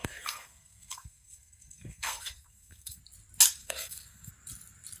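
Metal spoon stirring a large metal pot of cooked rice: irregular clinks of the spoon against the pot and soft wet squishing of the rice.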